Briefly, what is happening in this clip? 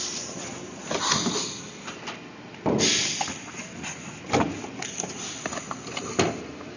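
Cardboard cartons and plastic bags of dates being handled on a packing table: irregular thumps, knocks and rustling, heaviest in two stretches.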